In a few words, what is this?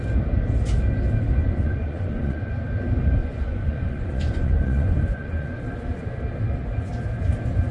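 ship engine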